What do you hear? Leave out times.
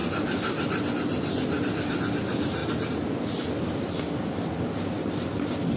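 Colored pencil scratching faintly on paper in rapid back-and-forth shading strokes.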